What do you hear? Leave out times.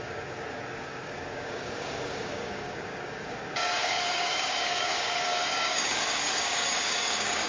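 Hand-held power polisher with an abrasive pad running against the edge of a black granite slab, a steady whine over the constant hum of workshop machinery.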